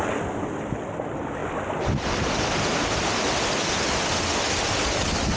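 Small waves washing up onto the sand at the shoreline in a steady wash, with wind buffeting the microphone, stronger near the end.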